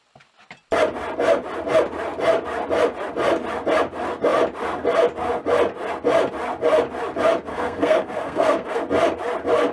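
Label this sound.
handsaw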